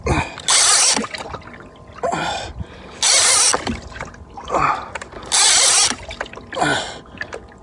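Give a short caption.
Heavy, rhythmic breathing of an angler fighting a hooked fish.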